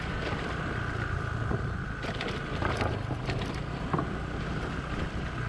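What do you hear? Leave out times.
Small motor scooter engine running steadily at low riding speed, with wind buffeting the microphone. Scattered short knocks and rattles sound over the top of it.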